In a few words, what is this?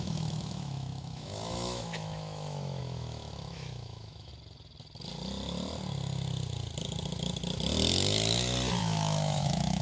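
mini bike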